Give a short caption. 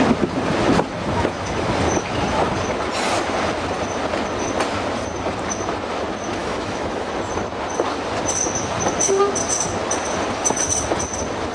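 Passenger train running, heard from an open carriage window: a steady rumble of the carriages on the track with scattered rail clicks.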